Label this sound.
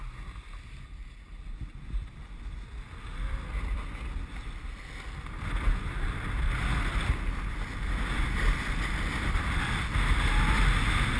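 skiing wind noise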